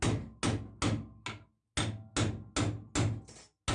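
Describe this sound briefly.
Hammer blows on a steel chisel driven into an electric motor's stator to cut out its old burned copper windings.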